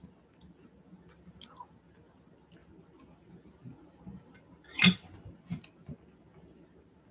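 A metal fork making faint clicks and scrapes on a plate, with quiet chewing, while a man eats rice and chicken. One louder, short sound comes about five seconds in, followed by a few small clicks.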